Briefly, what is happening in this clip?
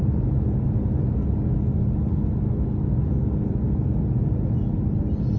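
Steady cabin roar inside an Airbus A330-900 in its climb after takeoff: the Rolls-Royce Trent 7000 engines at climb power and the rush of air past the fuselage, with a steady low hum running under it.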